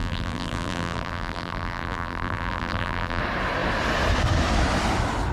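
A car driving past on the street, its noise building to a peak about three and a half to four and a half seconds in and then fading.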